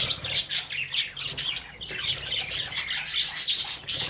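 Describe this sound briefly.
A flock of budgerigars chattering, chirping and squawking continuously, with louder bursts now and then.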